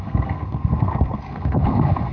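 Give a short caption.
Kayak paddle blade splashing into the water on alternating strokes, with water rushing along the hull of a folding kayak. Wind buffets the microphone as a low rumble throughout.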